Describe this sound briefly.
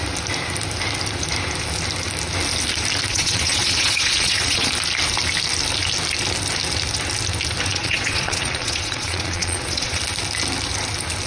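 Layered puris deep-frying in hot oil in a steel kadhai.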